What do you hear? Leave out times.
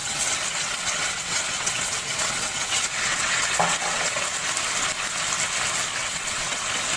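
Marinated chicken pieces sizzling as they shallow-fry in hot vegetable oil in a nonstick wok.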